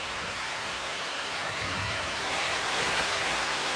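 Heavy monsoon rain pouring down in a steady hiss, growing a little louder about three seconds in.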